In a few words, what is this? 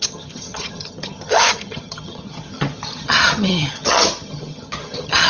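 toothbrush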